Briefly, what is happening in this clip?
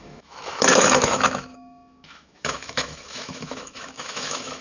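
A wooden rolling pin pounds digestive biscuits in a stainless steel bowl, crushing them to crumbs.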